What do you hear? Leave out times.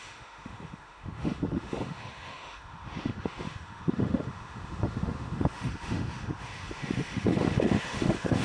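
HPI 1/10-scale RC car running at high revs, its pitch wavering as it is driven.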